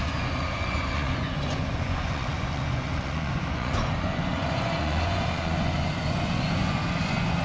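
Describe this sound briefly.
Heavy diesel harvest machinery running steadily: a constant engine drone.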